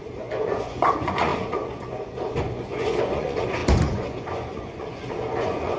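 Bowling alley sound: a bowling ball released and landing with a sharp thud on the wooden lane about three and a half seconds in, over the steady rumble and knocks of balls on neighbouring lanes. A clatter of pins being struck builds near the end.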